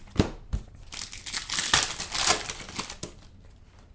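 Hands handling and sliding through a stack of trading cards, with crinkling and rustling that is loudest through the middle. A few sharp clicks come near the start.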